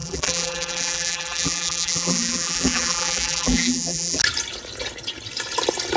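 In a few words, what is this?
pouring water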